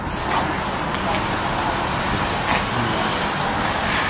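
Steady outdoor background noise like distant road traffic, with one faint click a little under three seconds in.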